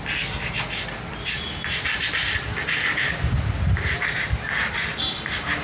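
Chalk scratching on a small chalkboard in a series of short strokes as a word is written.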